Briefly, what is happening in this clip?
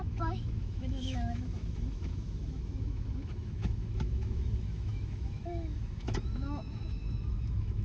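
Inside a moving car: a steady low rumble of engine and road noise, with quiet voices talking on and off in the cabin.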